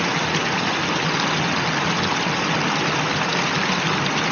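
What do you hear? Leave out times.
Fountain water spilling down a curved stone wall into its basin: a steady, even splashing rush that does not change.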